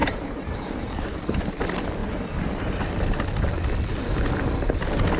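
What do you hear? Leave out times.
Mountain bike rolling fast down a dirt trail: a steady rumble of tyres and air rushing past the microphone.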